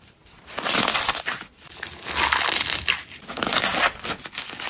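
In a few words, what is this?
slime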